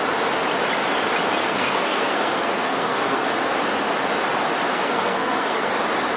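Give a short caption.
Steady outdoor background noise.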